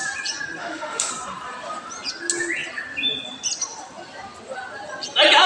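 Indistinct background voices, with three sharp clicks about a second apart and a few short, high chirp-like tones.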